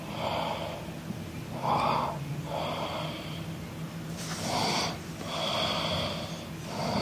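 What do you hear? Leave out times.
A man's heavy breathing.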